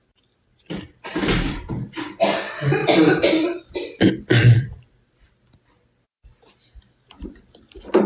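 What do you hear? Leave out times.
A person coughing several times and clearing their throat in a cluster of short bursts, with a few more coughs later.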